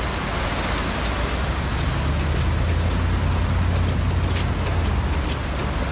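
Steady rush of shallow surf washing over the beach, with wind rumbling on the microphone and a few faint ticks.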